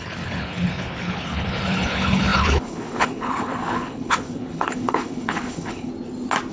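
Sharp metal-on-metal clicks and clinks from a homemade lever-type bending jig as a thin steel strip is set against its roller and the rebar-handled lever is worked, about half a dozen separate clicks with the loudest near the end. Before them, a steady background rush cuts off suddenly nearly three seconds in.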